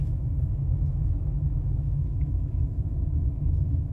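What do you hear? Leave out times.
Steady low rumble of a car driving along at low speed, heard from inside the cabin: tyre, road and engine noise, with a few faint ticks.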